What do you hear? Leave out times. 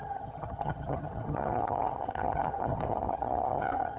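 Mountain bike disc brakes squealing with a steady howling tone while braking down a rocky descent, over the rattle and clatter of the bike on rocks. The front brake pad is glazed and grips poorly.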